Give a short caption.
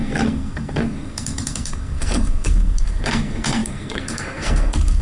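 Typing on a computer keyboard: irregular keystrokes.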